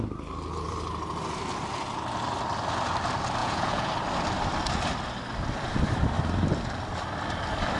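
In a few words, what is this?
truck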